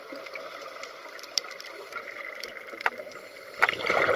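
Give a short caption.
Scuba diver breathing through a regulator underwater.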